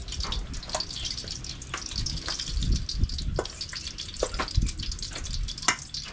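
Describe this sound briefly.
Steady sizzling hiss from hot oil in cast-iron pots over a wood fire, with scattered crackles.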